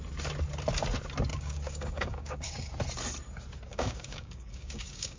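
Scattered light clicks and rattles of things being handled inside a car, over a low steady hum in the cabin.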